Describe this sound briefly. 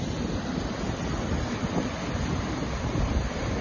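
Flooded river pouring over a weir: a steady rush of churning white water, with wind buffeting the microphone.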